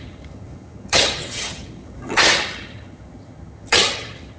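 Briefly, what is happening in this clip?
Repeated swishing strokes on paper as hanji is smoothed down by hand onto a wooden panel.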